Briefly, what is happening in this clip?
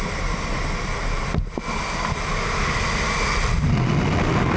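Freefall wind rushing over a helmet-mounted action camera's microphone.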